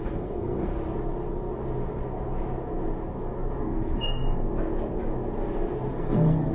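Otis hydraulic elevator travelling up, heard from inside the car: a steady hum of the pump motor and car. A short high beep sounds about four seconds in, and a light knock near the end.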